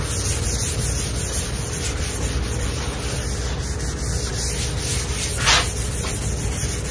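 Sanding sponge rubbing back and forth over sealer on a car hood, a steady scuffing hiss with one louder stroke about five and a half seconds in. The sealer is being lightly sanded smooth before the paint goes on.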